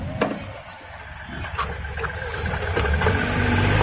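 A few sharp knocks and clicks as a scooter wheel with a tubeless tyre is handled and fitted back onto its axle, over a low rumble that grows louder near the end.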